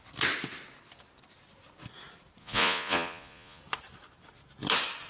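Latches on a Hyundai Accent's air filter housing being snapped shut one after another to clamp the lid: four sharp clicks over a few seconds, with a few fainter ones between.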